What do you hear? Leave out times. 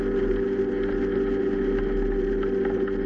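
A small boat's outboard motor running steadily at cruising speed, an unchanging engine drone over a hiss of water.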